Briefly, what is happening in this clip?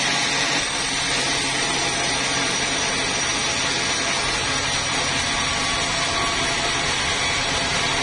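Large sawmill band saw running and cutting a red meranti timber as the log carriage feeds it through: a steady saw and machine noise.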